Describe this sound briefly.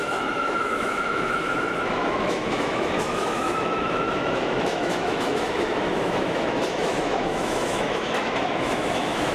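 Ten-car Bombardier R179 subway train accelerating out of the station: a steady rumble of wheels on rail with scattered clicks over the joints.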